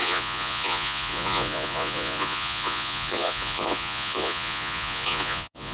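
Duck pieces stir-frying in a large steel wok, sizzling steadily, while a metal spatula scrapes and clacks against the wok several times. The sound drops out briefly near the end.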